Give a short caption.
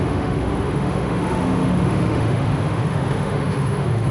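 Steady low engine rumble of a running motor vehicle.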